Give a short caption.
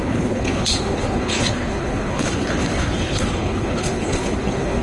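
Paper and cardboard packaging of an Apple Watch box rustling and crackling as its pull-tab seal strip is torn away and the box is handled.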